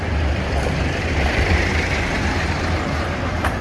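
A pickup truck driving slowly past: a low engine hum and tyre noise on the paving stones that swell through the middle and ease off toward the end.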